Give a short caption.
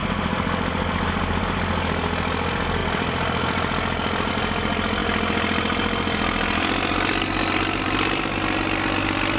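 Large farm tractor diesel engines running steadily.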